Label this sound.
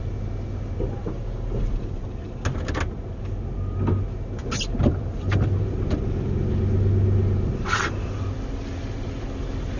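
truck engine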